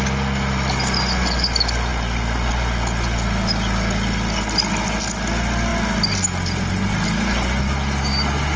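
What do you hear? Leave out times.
Diesel engine of heavy earthmoving machinery running steadily.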